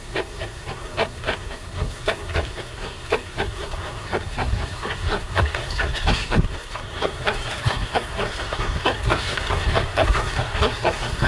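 Steam locomotive Dolgoch, an 1866 narrow-gauge tank engine, chuffing at work in a quick, even rhythm of exhaust beats. The beats grow louder towards the end as the train draws nearer.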